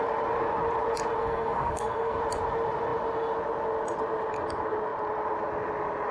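Rad Power RadRover electric fat bike cruising on a paved street: a steady whine over tyre and wind noise, dropping slightly in pitch near the end as the bike slows, with a few faint ticks.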